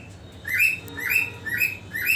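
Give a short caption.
A pet parrot calling over and over.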